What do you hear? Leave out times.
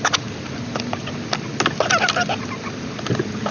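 Hens pecking food out of a disposable aluminium foil pan: irregular sharp taps and clicks of beaks on the foil and on each other, with a few short clucks among them.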